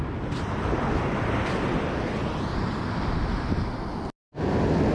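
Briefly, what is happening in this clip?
Surf breaking and washing on a sandy beach, a steady rushing with swells in level, with wind buffeting the microphone.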